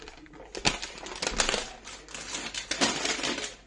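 Paper-wrapped gift packages being handled and set down, their wrapping paper rustling and crinkling in quick irregular bursts. The crinkling comes in two spells and dies away near the end.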